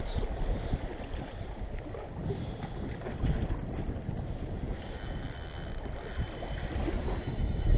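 Wind buffeting the microphone over sea water washing against the rocks: a steady rough rumble.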